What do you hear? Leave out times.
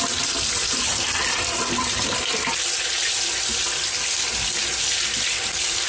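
Kitchen faucet running into an empty metal cat-food can and over its lid as they are rinsed out by hand, water splashing steadily, with a few light knocks.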